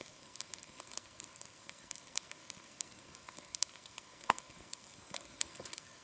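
Campfire crackling: irregular sharp pops and snaps over a faint hiss.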